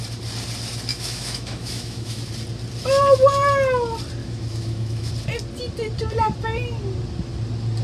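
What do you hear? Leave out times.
Tissue paper and packaging rustling and crinkling with scattered sharp clicks as items are unwrapped by hand. A woman's wordless exclamations rise and fall in pitch several times, over a steady low hum.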